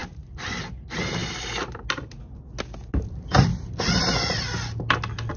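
Ridgid cordless driver spinning a 12 mm bolt out of a plastic engine underguard, in two runs: a longer one about a second in and a shorter one near the end, with clicks of handling between them.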